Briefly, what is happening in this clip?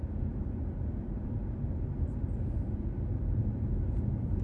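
Car driving, heard from inside as a steady low rumble of engine and road.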